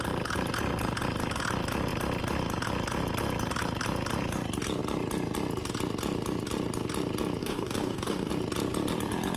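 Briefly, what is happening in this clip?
Echo PB-2620 handheld leaf blower's two-stroke engine running steadily after a cold start.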